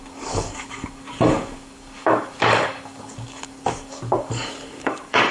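Yamaha bookshelf speaker cabinets being handled and set down on a wooden table: several knocks and bumps at uneven intervals, with softer rubbing between them.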